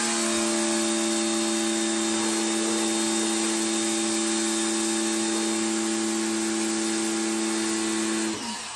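Kawasaki ACK 302 pressure washer running: a steady motor and pump hum under the hiss of the high-pressure water spray. Near the end the hum falls in pitch and dies away as the machine stops.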